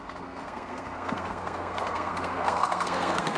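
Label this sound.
miniature train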